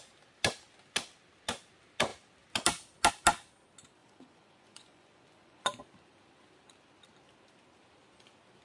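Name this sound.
chopping wood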